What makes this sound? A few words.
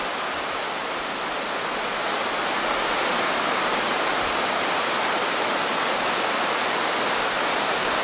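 stream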